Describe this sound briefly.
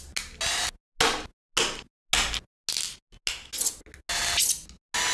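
Small hard-plastic toy parts being handled, clacking against each other and tapped down onto a table: a rapid, irregular string of short sharp clicks and knocks.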